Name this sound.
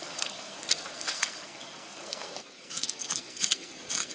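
fish scaling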